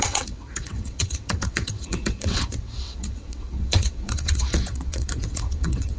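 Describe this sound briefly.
Typing on a MacBook Air laptop keyboard: a quick, irregular run of light key clicks.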